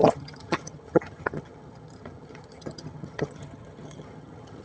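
Light, scattered clicks and taps of small metal hardware as the phone mount arm is screwed onto a BuiltRight metal dash mount bracket with a hand screwdriver and the parts are handled: several clicks in the first second and a half, then a few fainter ones about three seconds in.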